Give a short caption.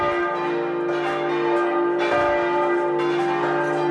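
Full peal of several large bronze church bells swinging together, heard close up in the belfry: a dense, unbroken run of clapper strikes over a continuous wash of overlapping ringing tones.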